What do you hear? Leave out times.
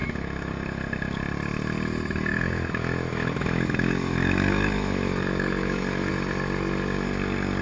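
Villiers 9E single-cylinder two-stroke engine of a Pengor Penguin amphibious ATV running while the vehicle is afloat.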